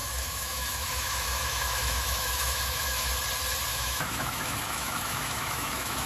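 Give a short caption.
Pork patties sizzling in hot oil in a nonstick pan, over a steady hum.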